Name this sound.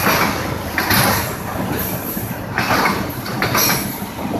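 freight train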